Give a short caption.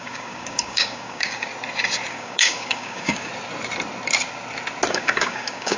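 Scattered small clicks, ticks and scrapes of hand tools on the plastic shell of a Logitech Anywhere MX mouse: a thin metal pick working under the battery-compartment label.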